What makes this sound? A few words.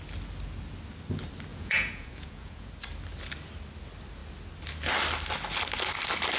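plastic bag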